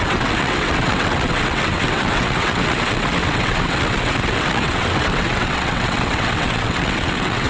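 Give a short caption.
Tornado wind blowing hard across a microphone at ground level: a loud, steady rushing noise with no let-up, thick with wind buffeting.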